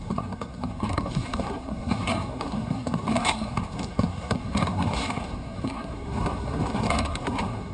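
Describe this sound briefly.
Bicycle riding over city pavement, heard through a GoPro Hero 2 mounted on the bike: steady irregular rattling and clicking from the bike and camera mount over a low road rumble.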